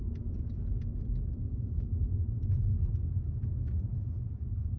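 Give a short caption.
Steady low rumble of road and engine noise inside a moving car's cabin, with faint, scattered ticks over it.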